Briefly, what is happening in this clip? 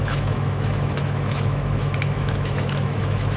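A sheet of paper being folded and creased by hand: scattered light crinkles and small taps over a steady low hum.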